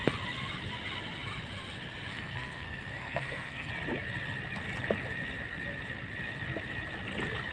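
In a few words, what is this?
fishing reel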